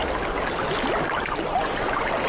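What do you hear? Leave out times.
Lake water lapping and splashing, a continuous crackly wash of many small irregular splashes.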